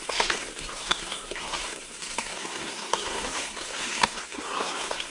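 Leaf litter and sticks crackling and rustling as an electric scooter is moved over rough forest ground, with a few sharp knocks and snaps.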